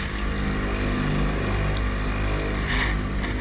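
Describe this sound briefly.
Small outboard motor running steadily at constant speed, pushing a small boat along.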